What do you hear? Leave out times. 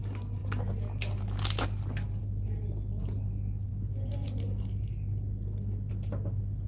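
Close-up eating sounds of a person tearing apart and chewing roasted chicken.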